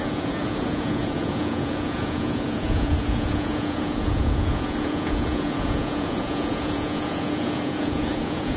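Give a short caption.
Jet airliner running on the apron: a steady high whine and a lower hum over a constant rumble, with wind buffeting the microphone.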